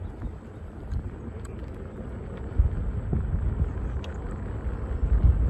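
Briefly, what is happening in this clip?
Wind buffeting a phone's microphone while riding along on an electric rideable.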